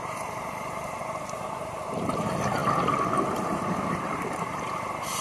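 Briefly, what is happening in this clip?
Scuba diver's regulator breathing underwater.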